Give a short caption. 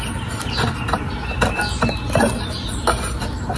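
Scattered light knocks and clicks of wrought iron balusters and a wooden rail being pressed and worked together, a few louder knocks among them, with faint bird chirps behind.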